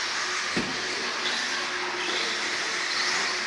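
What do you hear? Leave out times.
Electric 1/10-scale RC buggies racing on an indoor dirt track: a steady high whine and hiss of motors, gears and tyres.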